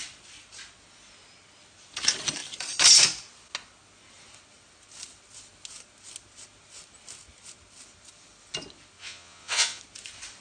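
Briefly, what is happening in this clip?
Metal hand tools and small steel parts being picked up, knocked and set down on a workbench.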